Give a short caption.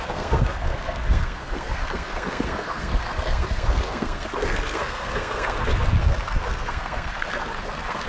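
Shallow river water running over a rocky riffle: a steady rushing, with scattered low thumps and rumbles.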